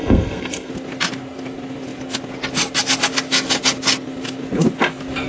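Small clicks and knocks of wires and connectors being handled at an inverter's terminal block. Around the middle comes a quick, even run of about six clicks a second, and a sharper knock follows near the end. A faint steady hum runs underneath.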